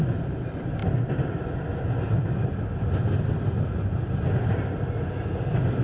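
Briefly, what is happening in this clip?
Double-stack intermodal well cars of a CSX freight train rolling past, a steady rumble of steel wheels on the rails.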